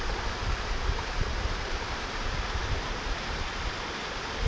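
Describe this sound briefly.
Steady rush of water tumbling down a rocky cascade and spilling over a stone weir.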